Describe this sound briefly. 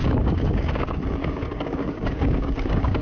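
Mountain bike riding downhill on a rough trail: wind buffeting the microphone, with tyres and frame rattling over the ground in many short knocks.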